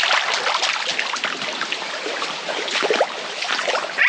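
Shallow water splashing and sloshing, with a short high-pitched vocal cry near the end.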